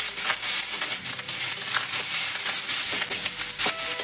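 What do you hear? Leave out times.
Fried rice sizzling in a hot aluminium kadhai while a steel spatula stirs it, scraping and knocking against the pan many times.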